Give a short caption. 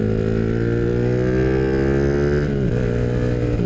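Bored-up Yamaha Jupiter MX single-cylinder four-stroke motorcycle engine (177 cc) under way at speed.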